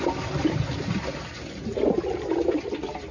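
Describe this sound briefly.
Two toilet flushes.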